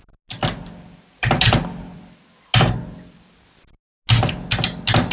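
Computer keyboard being typed, quiet keystrokes in short irregular clusters with pauses between them, the last cluster denser.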